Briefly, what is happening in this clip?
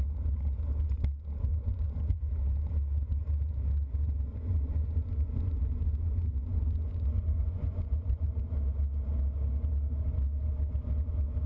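Single-engine propeller airplane's piston engine and propeller droning steadily as heard inside the cockpit during landing.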